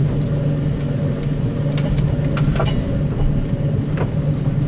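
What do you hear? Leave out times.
Steady low rumble and hum inside a moving passenger train carriage, with scattered faint clicks.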